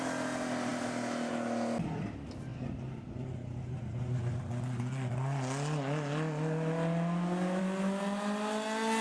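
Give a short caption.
Historic racing cars' engines at full throttle on a hill climb.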